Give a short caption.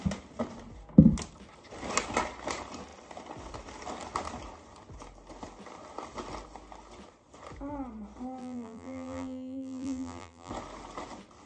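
Plastic trash bag rustling and crinkling as it is pulled out of a wastebasket and handled.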